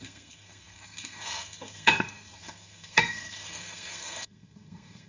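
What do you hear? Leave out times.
Sizzling from a hot non-stick frying pan, with a few knocks and a scrape as a pan-fried Maggi noodle pizza is slid out of the pan onto a plate.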